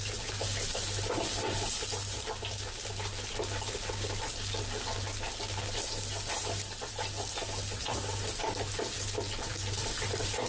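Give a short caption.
Onions sizzling steadily as they fry in oil in a pot, with a spoon clicking now and then against a steel bowl as besan is stirred into yogurt. A steady low hum runs underneath.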